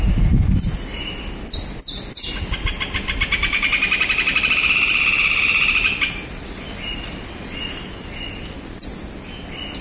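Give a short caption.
Animal calls.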